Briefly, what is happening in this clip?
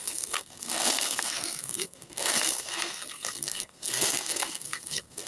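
Handfuls of gritty red sand crumbled and dropped by hand into a plastic tub, each pour a hissing, crunchy patter, in repeated bursts with short breaks between them.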